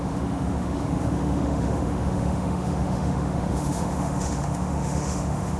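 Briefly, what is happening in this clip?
A steady low motor hum.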